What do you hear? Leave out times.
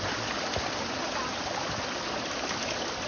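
Steady rushing of running water.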